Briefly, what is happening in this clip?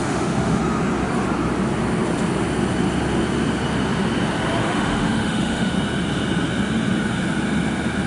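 JR East E233 series 5000 Keiyo Line electric train pulling away from the platform. Its inverter and traction motors give off a whine that slowly rises in pitch as it gathers speed, over a steady rumble and strong wind on the microphone.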